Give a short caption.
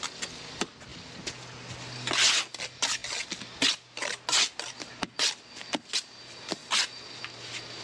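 Brick trowel working London bricks and mortar: irregular sharp clinks and taps of steel on brick, mixed with scraping of mortar.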